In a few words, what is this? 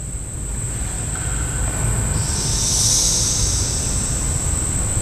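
insects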